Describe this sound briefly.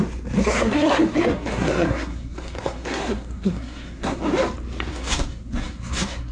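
Zipper being pulled open around a soft-sided fabric ice-fishing bag, in long rasping runs with short clicks of the pull and teeth and rustling of the bag's fabric.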